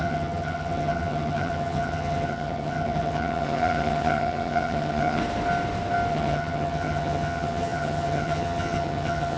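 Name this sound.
train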